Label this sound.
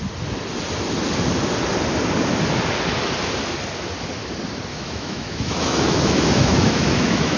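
ocean waves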